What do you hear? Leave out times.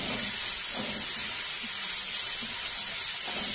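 Chopped onions sizzling steadily in hot mustard oil in a nonstick kadhai, stirred with a silicone spatula, with a few faint strokes of the spatula through the pan.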